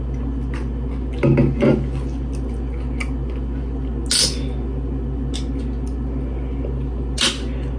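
Soda can being handled and opened: a few clicks, a short noisy burst about four seconds in, and a sharp snap of the pull tab about seven seconds in.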